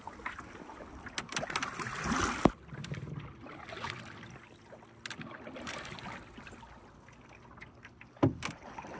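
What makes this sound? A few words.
canoe paddle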